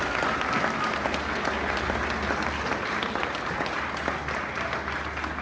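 Audience applauding, many hands clapping at once, beginning to die down near the end.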